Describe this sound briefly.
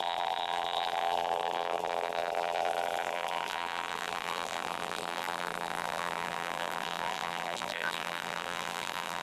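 Many voices together hold one long drawn-out note in unison, sliding slowly down in pitch.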